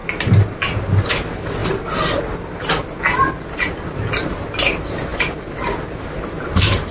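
Close-miked eating sounds: scattered crisp clicks and wet smacks from chewing and from fingers breaking up fried salted fish and raw leaves, with a few soft low thumps.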